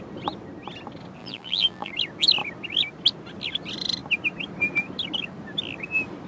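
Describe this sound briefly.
Eastern clapper lark singing a fast, varied run of short whistled and chirping notes with quick rising and falling slurs, mimicking other birds rather than giving its usual flight-display whistle.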